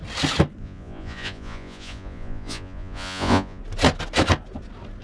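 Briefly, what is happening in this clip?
Irregular knocks, clicks and scrapes of furniture parts and small plastic fittings being handled on a wooden workbench during cabinet assembly.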